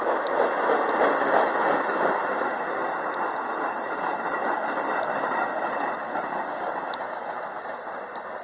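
Metra bilevel commuter cars rolling past close by, a steady noise of wheels on rails with a few faint sharp ticks. The noise gradually fades.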